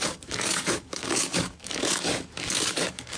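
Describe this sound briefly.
Hands squeezing, pressing and stretching slime, giving a dense run of quick sticky crackles and pops.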